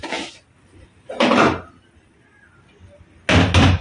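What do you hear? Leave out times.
Spoon stirring chopped raw onions in a steel pot: a few short scraping, rustling strokes.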